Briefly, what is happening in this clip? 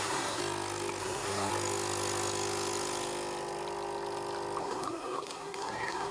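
Nespresso capsule coffee machine brewing coffee into a cup, its pump buzzing steadily.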